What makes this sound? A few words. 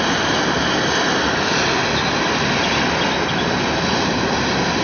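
wind and water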